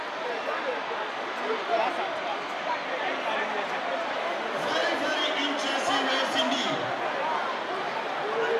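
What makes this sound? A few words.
crowd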